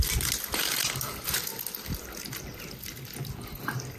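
Handling noises: a run of clicks, knocks and crunches in the first two seconds as the hose is moved about and feet shift on dry, gravelly ground, then quieter, with water trickling from the plastic water butt's open tap.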